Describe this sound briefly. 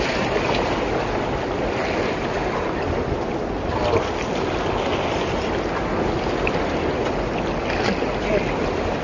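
Steady wash of calm sea water against jetty rocks, with wind on the microphone and a few light clicks.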